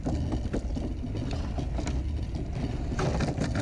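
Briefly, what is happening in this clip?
DN iceboat's steel runners rumbling over the ice at speed, a loud steady low roar with wind on the microphone.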